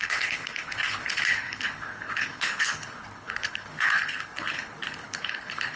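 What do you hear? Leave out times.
Screwdriver and small plastic parts of a toy car clicking and clattering while it is put back together, in irregular sharp clicks and taps.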